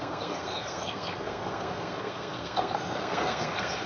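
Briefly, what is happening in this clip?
Two African bull elephants splashing and sloshing about in a dam.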